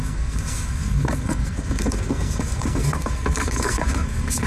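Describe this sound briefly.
Low steady rumble inside a car, with many short light clicks and taps from iPhone boxes and phones being handled.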